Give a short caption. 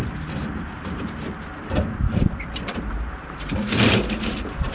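Heavy black mesh truck tarp being handled and shaken out inside a steel dump truck bed: two loud swishes of the fabric.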